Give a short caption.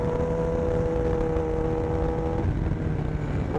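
Sport motorcycle heard from on board at speed.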